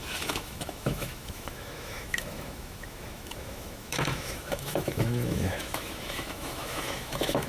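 Small cardboard boxes being handled and opened on a workbench: scattered taps, knocks and rustles, the loudest about four seconds in. A brief low voice-like sound follows a second later.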